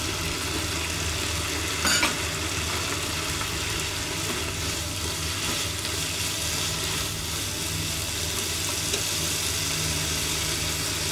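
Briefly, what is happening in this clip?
Sliced green peppers sizzling as they are stir-fried in a frying pan, over a steady low hum.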